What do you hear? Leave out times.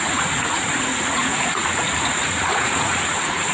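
Frogs croaking faintly at a pond, over a steady high-pitched buzz.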